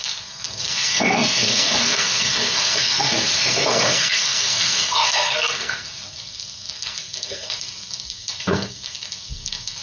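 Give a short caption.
A dosa sizzling and crackling lightly on a hot pan.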